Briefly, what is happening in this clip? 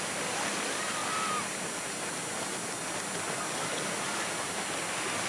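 Steady outdoor rush of wind and water on an open harbour.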